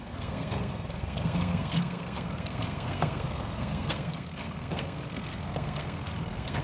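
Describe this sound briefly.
Diesel farm tractor engines running as a tractor pulls a sugar beet harvester through the field.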